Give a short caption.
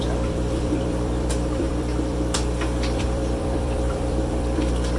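Steady electric buzz of vibrating-diaphragm aquarium air pumps running in a fish room.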